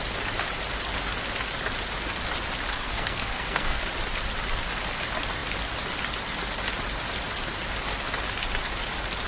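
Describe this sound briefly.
Steady rainfall, a continuous hiss of rain with many small drop ticks through it, over a steady low rumble.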